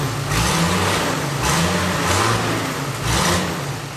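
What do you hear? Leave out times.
Nissan Patrol 3.3-litre non-turbo six-cylinder diesel being revved several times in quick succession.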